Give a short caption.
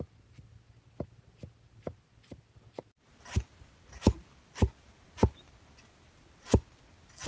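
Curved machete-style knife chopping turmeric root on a wooden stump. Each cut is a sharp knock of the blade on the wood.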